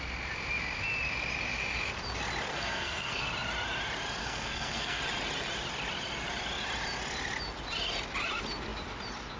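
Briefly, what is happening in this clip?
Helion Dominus 10SC brushed RC short-course truck's electric motor and gears whining, rising and falling in pitch as the throttle is worked while it drives over grass.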